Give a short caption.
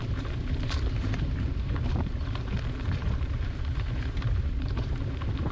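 Riding noise of a bicycle on a dirt trail, heard from a camera moving with the bike: a steady low rumble of wind on the microphone and tyres rolling over the ground, with scattered short clicks and rattles from bumps along the trail.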